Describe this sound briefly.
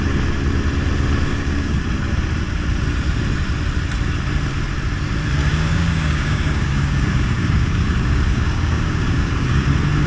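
Motorcycle engines riding in a group at town speed, their pitch rising and falling with throttle and gear changes, over steady rushing wind and road noise.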